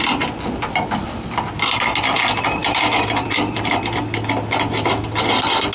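Rapid metallic clicking in uneven runs as a nut is worked onto a bolt of a loader-bucket hook bracket. It thins out about half a second in and picks up again about one and a half seconds in.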